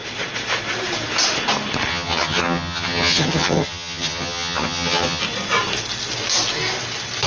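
Knocks and clinks of a glass pot lid being gripped with an oven mitt and lifted off a cooking pot, with a louder knock near the end.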